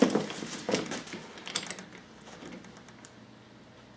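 Handling noise from an airsoft M14 rifle being set down on a cardboard box and handled: a run of light clicks, knocks and rustles in the first two seconds that dies away into quiet.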